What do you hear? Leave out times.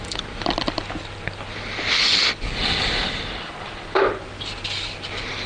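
A cardboard smartphone box being handled on a wooden table.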